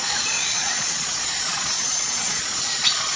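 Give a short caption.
Several birds calling over a steady high hiss of forest insects: short chirps and whistles.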